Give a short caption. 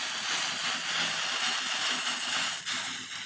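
Matchstick heads flaring one after another in a chain: a dense hissing fizz with fine crackling.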